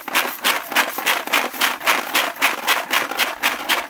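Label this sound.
drywasher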